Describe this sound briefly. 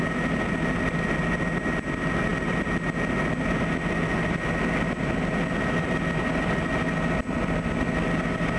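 Helicopter in flight, heard from inside the cabin.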